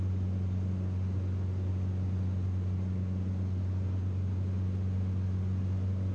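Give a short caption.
Steady drone of a light single-engine aircraft's engine and propeller in level cruise, heard inside the cockpit.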